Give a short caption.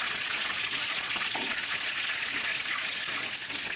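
Marinated chicken pieces frying in hot oil in a pan, a steady, even sizzle.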